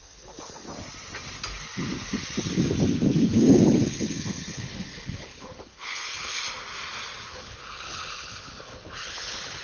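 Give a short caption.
Steam locomotive hissing in uneven bursts of high steam noise.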